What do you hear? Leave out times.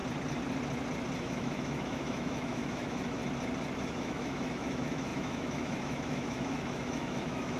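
Tour coach's diesel engine idling with a steady low hum.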